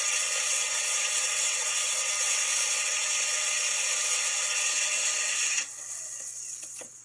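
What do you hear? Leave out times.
Magic Bullet Single Shot+ personal blender running steadily, blending soaked almonds and water into almond milk.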